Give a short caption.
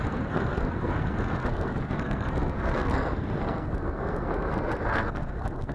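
Strong wind buffeting the microphone: a loud, steady rumble of noise, with no motor, since the model is an unpowered slope-soaring glider.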